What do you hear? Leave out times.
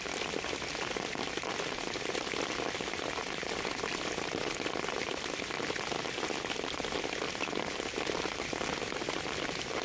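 Steady rain falling on a surface, a dense, even hiss with many distinct drop hits.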